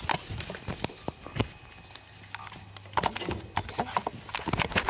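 Handling noise: a scattered series of sharp clicks and knocks as the recording device and plastic toy figures are moved about.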